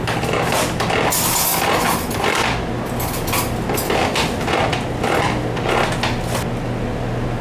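Handheld gear-wheel can opener cutting around the lid of a metal tin can: a run of irregular metallic clicks and scrapes, several a second, as the key is turned, stopping near the end.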